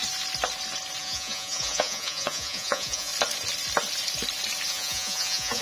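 Sliced onions sizzling as they fry in hot oil in a metal wok-like pan, with a steady hiss. A wooden spatula stirring them knocks against the pan about every half second.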